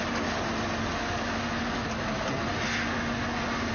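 A crane's engine running steadily: a rough, even rumble with a constant hum through it.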